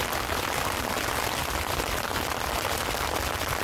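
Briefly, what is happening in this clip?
Steady rain falling, a dense patter of countless small drop hits.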